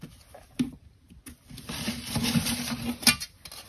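Clear plastic set square sliding and scraping across a sheet of paper as it is repositioned: a soft rustling scrape for a couple of seconds, ending in a light clack as it is set down.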